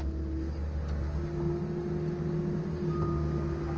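Cat mini excavator's diesel engine running with the whine of its hydraulics as the boom and bucket move. About one and a half seconds in, the pitch of the whine steps up slightly and stays there.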